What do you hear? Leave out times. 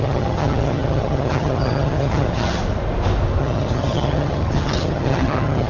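Steady low rumble of busy indoor market background noise, with scattered light clinks and knocks.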